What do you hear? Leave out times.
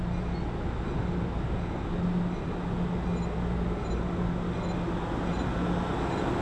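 Amtrak Pacific Surfliner bi-level passenger cars rolling slowly past close by: a steady rumble of wheels on rail under a low, steady engine drone.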